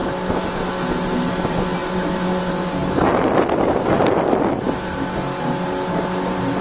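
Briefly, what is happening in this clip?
Motorboat engine running steadily under way.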